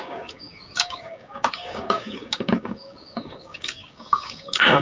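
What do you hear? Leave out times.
Mouth sounds of a person eating chilli-spiced mashed jujubes: chewing, lip smacks and small clicks.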